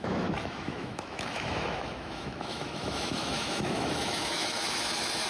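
Colour Koti anar (flower pot firework) spraying sparks with a steady rushing hiss that grows louder about three seconds in. There are a couple of sharp cracks about a second in. It is a short burn for a large anar.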